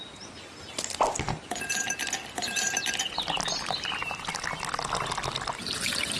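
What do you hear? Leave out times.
Drink-making sounds.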